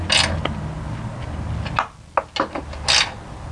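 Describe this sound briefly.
Ratchet and socket extension clicking and clinking metal on metal in scattered single strikes, some with a short ring, as a transmission bracket bolt is run in and snugged down.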